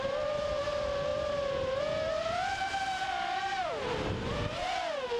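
Racing quadcopter's brushless motors (Cobra 2206 2100KV) and propellers whining, recorded on board. The pitch holds fairly steady, drops sharply about four seconds in, then swings up and down several times near the end as the throttle changes, over a low rush of wind noise.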